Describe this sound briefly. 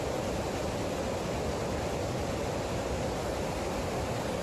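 Steady rushing of Montmorency Falls, an 83-metre waterfall, an even roar of falling water with no break or change.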